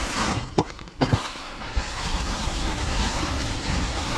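Snowboard running over snow, with a few sharp knocks of the board about a second in, then a steady rush of snow and wind.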